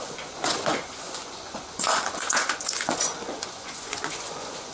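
Footsteps crunching over scattered debris and litter: a handful of irregular crunches, the loudest cluster about two seconds in.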